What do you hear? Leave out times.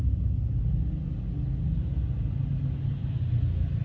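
Low, steady vehicle rumble heard from inside a stationary car.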